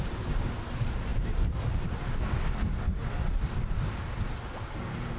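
Heavy wind buffeting the microphone: a loud, fluttering low rumble with a hiss above it.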